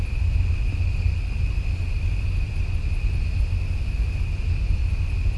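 Steady chorus of crickets, one continuous high trill with no pauses, over a low rumble on the microphone.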